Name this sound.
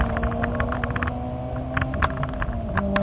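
car engine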